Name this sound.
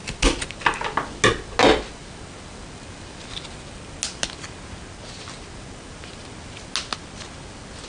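scissors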